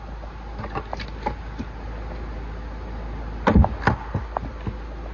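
Car boot floor board being handled: a few light clicks, then two loud knocks close together as the carpeted board is set back down.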